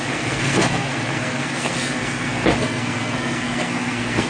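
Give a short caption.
A metal motorcycle top case being handled and turned on a bed: a few knocks and clunks.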